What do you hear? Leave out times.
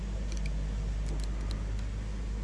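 Steady low hum of a running motor.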